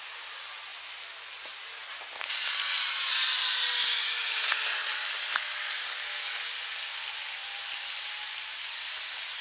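Steady hiss of outdoor background noise played back at eight times speed, with scattered faint clicks. It grows slightly louder after a cut about two and a half seconds in, where a few faint falling whistle-like tones run for several seconds.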